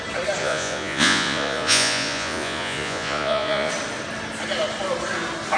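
Gym room sound: indistinct background voices, broken by three sharp metallic clanks of weights, the first two about a second apart early on and the third near the end.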